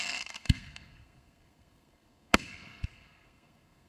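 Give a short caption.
Aerial firework shells bursting in a rapid series.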